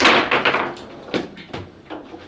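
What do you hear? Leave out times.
Table football being played: irregular sharp clacks and knocks of the ball and the rod figures striking and rebounding on a foosball table.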